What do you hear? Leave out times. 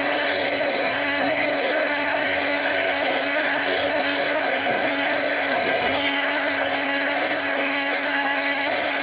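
Electric hand mixer running steadily at speed, its beaters whipping double cream in a glass bowl, with a constant motor whine.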